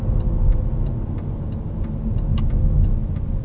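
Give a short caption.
Inside the cabin of a Mercedes-Benz W212 E-Class driving at speed: a steady low rumble of tyre and road noise with the engine underneath, swelling louder several times.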